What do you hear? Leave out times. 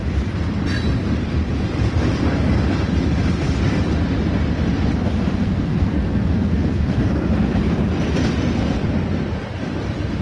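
Freight cars of a manifest train rolling steadily past, their steel wheels rumbling and clacking along the rails.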